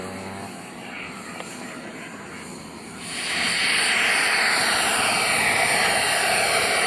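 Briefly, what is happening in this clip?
Small gas-turbine engine and rotor of a jet-powered RC helicopter.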